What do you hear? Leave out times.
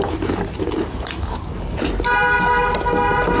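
Close-up crunching and chewing of crispy fried cheese balls, a steady run of small irregular crackles. A short pitched sound.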